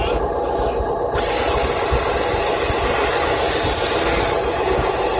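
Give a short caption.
Radio-controlled scale excavator's small electric motors running with a steady whirring hiss as its boom and bucket move.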